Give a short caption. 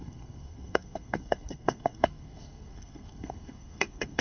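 A spoon clinks against the sides of a small cooking pot as it is stirred, in two runs of quick, sharp clicks.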